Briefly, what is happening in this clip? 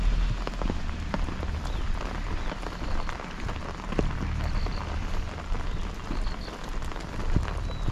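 Steady rain falling, with many close drops ticking sharply.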